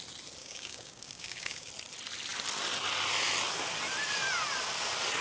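Water splashing and sloshing in a small inflatable kiddie pool, a steady wash of noise that turns brighter and hissier about two and a half seconds in.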